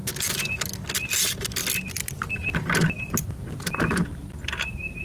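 Metal tools clinking and rattling against the scooter's exhaust and rear end in irregular sharp clicks, with a short high squeak repeated several times.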